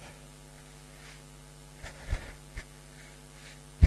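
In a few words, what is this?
breathing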